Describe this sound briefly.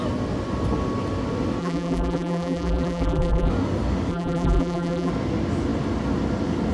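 Steady running noise inside a Confederation Line light-rail car (Alstom Citadis Spirit) at speed: low rumble of steel wheels on rail with a faint motor whine.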